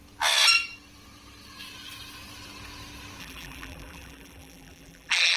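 Alexandrine parakeet giving two short, harsh screeches about five seconds apart, a call the owner takes as a sign of the bird being angry.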